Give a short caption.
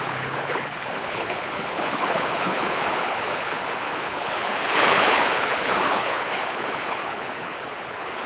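Ocean waves washing on a shore, with three louder breaks that swell and fade.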